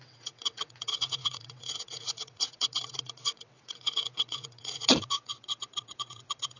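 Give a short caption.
A hand file rasping across the teeth of a metal bicycle sprocket in runs of quick back-and-forth strokes.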